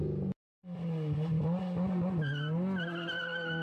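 Car engine held at high revs in a burnout, wavering in pitch, with the tires squealing from about halfway through. The sound drops out for a moment near the start.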